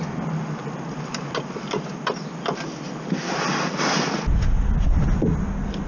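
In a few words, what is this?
trolley jack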